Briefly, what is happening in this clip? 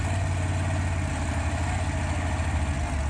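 Doodlebug pulling tractor's engine running at idle with a steady low drone.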